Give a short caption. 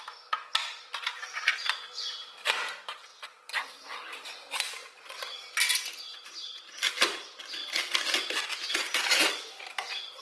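Metal tins of wafer rolls being opened and handled, with a dense run of short clicks, knocks and rustles.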